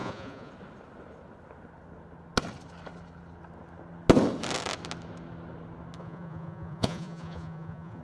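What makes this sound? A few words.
roman candle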